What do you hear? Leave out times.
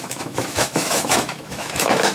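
Clear plastic packaging and a cardboard box crinkling and rustling in irregular crackles as a toy house is worked out of its plastic tray.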